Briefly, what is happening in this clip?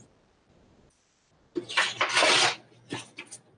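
Paper rustling and crackling as a piece of collage paper is handled and worked against a ruler.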